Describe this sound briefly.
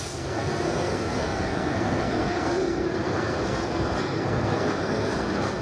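Engineering train of ballast wagons hauled by a Class 66 diesel locomotive passing at speed.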